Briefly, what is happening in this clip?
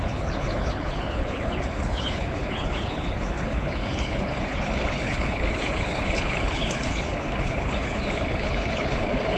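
Steady outdoor snowstorm ambience: a low, even background rumble with faint, scattered small bird chirps.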